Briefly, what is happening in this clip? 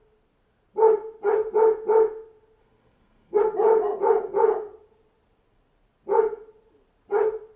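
A pack of dogs barking at knocking on the door, in bursts of several barks each.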